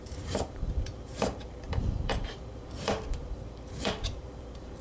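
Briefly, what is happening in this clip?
Kitchen knife cutting green bamboo shoots into chunks on a wooden cutting board with the roll cut.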